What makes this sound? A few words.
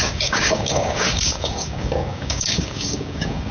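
handling noise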